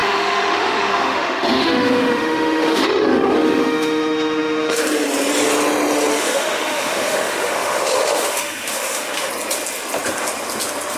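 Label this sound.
garbage truck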